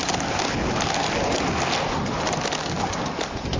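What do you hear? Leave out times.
Footsteps on pavement, irregular knocks under a steady rushing noise.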